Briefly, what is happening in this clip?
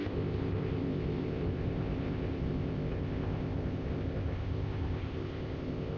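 BMW S1000RR's inline-four engine under hard acceleration at speed.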